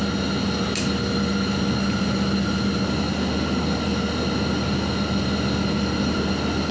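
A steady low hum over an even hiss, with a faint tick about half a second in and another near the end.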